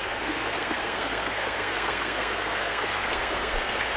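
Creek water rushing steadily through a shallow, rocky riffle.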